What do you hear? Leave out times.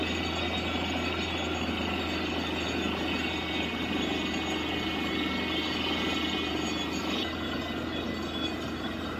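Truck-mounted borewell drilling rig running steadily, its engine and air compressor droning while compressed air blows water and rock cuttings out of the borehole. The gushing water shows the bore has struck water.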